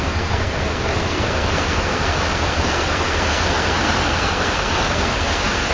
southern pier, Gdynia - onyx departure
departure of ship onyx to Hel. (sony d50)
Gdynia, Poland, 3 May 2017